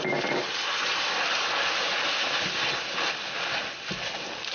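Molten sugar syrup for peanut brittle hissing and sizzling hot in its bowl as it is worked, a steady loud hiss with a few small clicks and knocks.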